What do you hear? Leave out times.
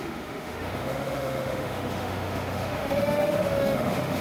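Linde forklift's engine running and revving up and down repeatedly as the truck drives and lifts a pallet, its tone rising and falling with each rev.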